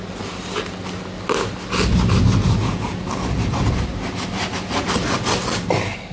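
Knife blade slicing through packing tape and cardboard along a parcel's seam, a scratchy sawing in quick strokes from about one and a half seconds in to about five and a half seconds in, with a sharp tap just before.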